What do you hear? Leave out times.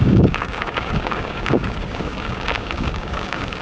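Bicycle tyres crunching and crackling over a loose gravel track.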